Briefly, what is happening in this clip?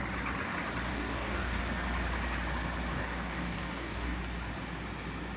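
Soft-serve ice cream truck's engine running as the truck pulls out and drives away, over a steady low hum.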